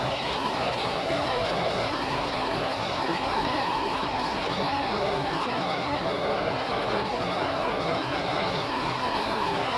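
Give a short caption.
Wirtgen W 200 asphalt cold milling machine working up close: its diesel engine and milling drum make a loud, steady mechanical noise without a break.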